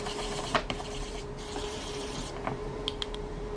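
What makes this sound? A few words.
hand sanding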